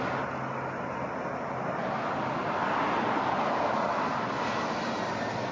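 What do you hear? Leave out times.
Airbus A320neo jet engines, Pratt & Whitney geared turbofans, with a continuous rushing jet noise and a steady low tone as the airliner passes low overhead on approach and lands. The noise swells again after touchdown.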